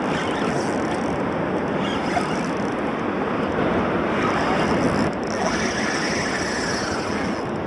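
Steady wind and water noise on the open water, an even hiss with no distinct events.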